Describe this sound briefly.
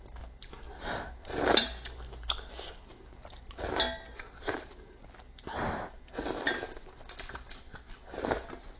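A person slurping and chewing rice noodles in broth close to the microphone, in irregular short wet bursts.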